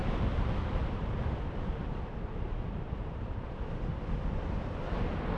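Steady wind noise from the rush of air over the microphone of a paraglider pilot in flight, with no motor heard.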